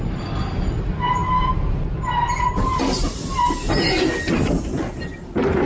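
Vintage Milan tram car, a Series 1500 'Ventotto', running on its rails with a low rumble, then short high metallic squeals from the running gear about a second in. Several knocks and rattles follow, the loudest a sharp clatter near the end that stops abruptly.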